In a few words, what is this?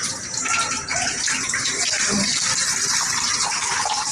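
washing machine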